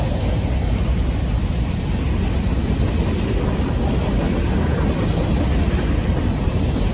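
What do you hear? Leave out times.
Freight train of empty grain cars rolling past, a steady loud rumble and rattle of steel wheels on the rails.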